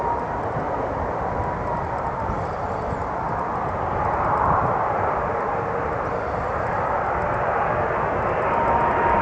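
Airbus A330-300 freighter's twin jet engines on final approach: a steady rumble with a faint whine that slowly grows louder as the airliner nears.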